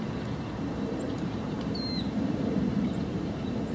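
Steady low outdoor rumble, with one short high chirp bending downward about two seconds in and a few faint clicks.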